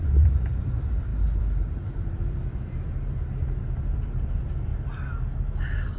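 Steady low rumble at a highway pile-up where wrecked tractor-trailers are burning, broken by a few sharp pops.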